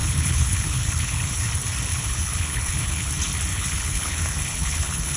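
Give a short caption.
Steady outdoor background hiss.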